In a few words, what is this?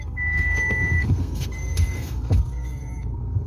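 parking sensor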